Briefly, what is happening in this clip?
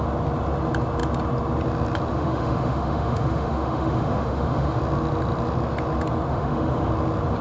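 A motor running steadily with a low, even hum, and a few faint clicks of a cat crunching dry cat food.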